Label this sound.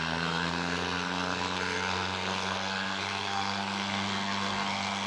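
tractor engine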